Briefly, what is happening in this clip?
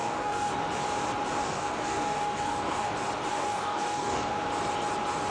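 Airbrush hissing as it sprays paint, the upper hiss cutting in and out in short bursts as the trigger is worked. Under it runs a steady noise with a constant thin whine.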